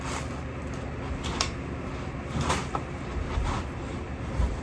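Steady low room hum with a few faint rustles and clicks, and two soft thumps about three and a half and four and a half seconds in, from someone moving about.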